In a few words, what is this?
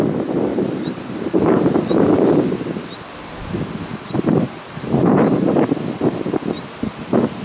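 wind in trees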